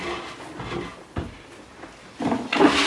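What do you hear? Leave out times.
Varnished wooden boards being handled, with knocks and scraping of wood on wood.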